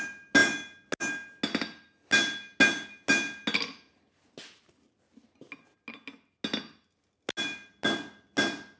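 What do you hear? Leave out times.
Hand hammer striking red-hot leaf-spring steel on an anvil, forging an offset shoulder into the bar.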